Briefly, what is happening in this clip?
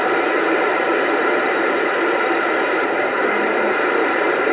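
AM CB radio on channel 28 (27.285 MHz) hissing with steady static from its speaker. The channel is open, with no station transmitting, only band noise.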